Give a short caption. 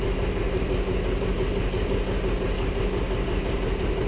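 Vintage John Deere two-cylinder tractor engine running steadily at low speed, with a fine, even low pulsing.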